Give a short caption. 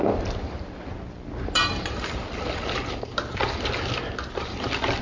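Wire whisk beating oil and vinegar into a vinaigrette in a stainless steel mixing bowl: a knock.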